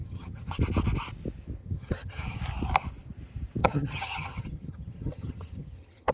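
A kitchen knife sawing through raw lamb tail fat on a wooden cutting board, in repeated strokes. There is one sharp knock near the end.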